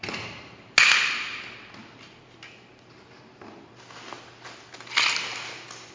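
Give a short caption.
Hand tools clattering against a metal container.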